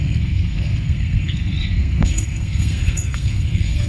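Steady low rumble of outdoor background noise, broken by a single sharp click about halfway through; a few faint, short, high chirps follow the click.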